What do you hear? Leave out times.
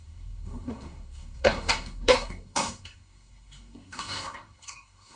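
Metal spoons scraping and clinking against a frying pan and a bowl while eating.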